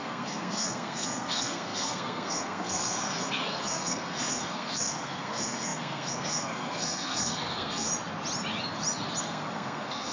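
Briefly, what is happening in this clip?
Many birds chirping in rapid, high, overlapping calls over a steady background noise.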